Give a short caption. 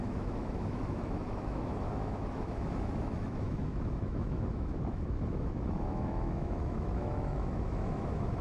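KTM 1290's V-twin running under a steady, heavy rush of wind over the microphone while riding at speed, its pitch drifting up and down a little as the throttle changes.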